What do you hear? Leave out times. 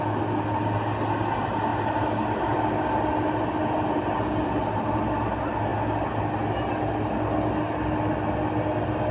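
L&T Komatsu hydraulic excavator's diesel engine running steadily as it digs and swings a load of soil.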